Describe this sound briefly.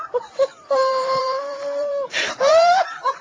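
A man's stifled, uncontrollable laughter through a hand over his mouth.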